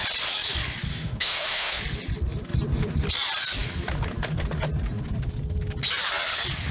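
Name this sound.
power tool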